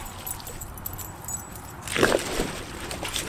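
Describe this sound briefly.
Soft-coated wheaten terriers playing in a plastic kiddie pool.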